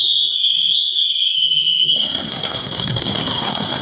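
Fireworks: a shrill whistle, falling slightly in pitch and starting afresh about a second in, stops suddenly after about two seconds. It gives way to the crackling hiss of a ground fountain firework spraying sparks.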